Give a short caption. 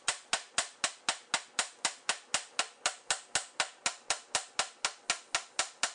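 Hand hammer striking red-hot steel bar stock on a small steel anvil, drawing out a square awl.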